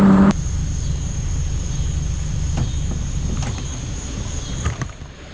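Jet boat engine running at speed, then throttled back suddenly under half a second in, leaving a low rumble and wash that fades as the boat coasts. A single sharp knock sounds near the end.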